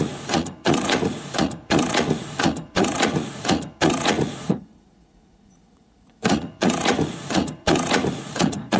Sound effects > Objects / House appliances
canon pixma print test page
Recording of a Canon Pixma TS3720 all-in-one printer. To get this recording, the microphones were placed inside the edge of the printer. Then we set the printer off. Do not attempt this yourself without an expert assisting you, as I had a printers expert with me when setting this up.
Pixma, computer, printer, printing, Canon, nk-jet, technology, Canon-Pixma, work, ASMR, robot, nostalgia, ink-jet